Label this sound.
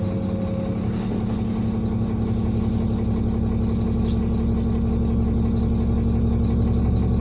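bus engine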